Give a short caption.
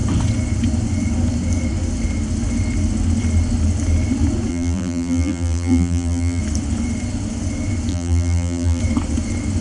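Cat purring close to the microphone: a steady low rumble.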